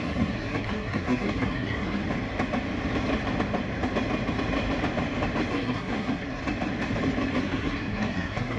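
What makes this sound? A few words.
freight train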